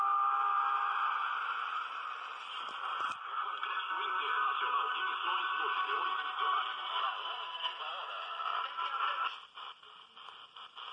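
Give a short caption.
Shortwave broadcast of Rádio Voz Missionária on 5940 kHz (49 m band) coming through the speaker of a small Motobras Dunga VII portable radio: muffled programme audio with a voice.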